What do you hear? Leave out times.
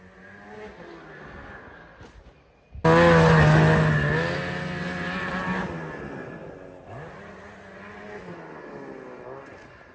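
Two-stroke snowmobile engines revving hard and falling back again and again in rising and falling pitch as the sleds ride and jump. The sound breaks off and restarts abruptly several times.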